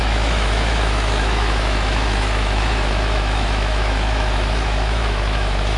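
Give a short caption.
Sonalika DI-750 III tractor's diesel engine running steadily under load in high-range third gear while pulling a disc harrow through the soil.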